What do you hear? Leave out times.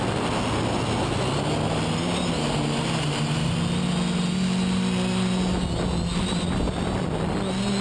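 Electric motors and propellers of an FPV quadcopter, recorded onboard, with heavy wind rush over the camera.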